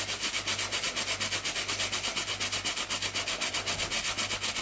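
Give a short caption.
Close-up scrubbing of a bath sponge in soapy foam: fast, even scratchy rubbing strokes, stopping briefly a few times.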